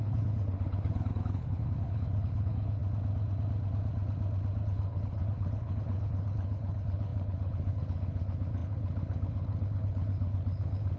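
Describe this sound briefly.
Cruiser motorcycle engine running steadily at low revs as the bike rolls slowly.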